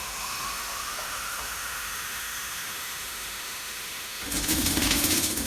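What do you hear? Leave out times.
Water spraying from a micro-fine-bubble shower head into a glass pitcher: a steady hiss of spray.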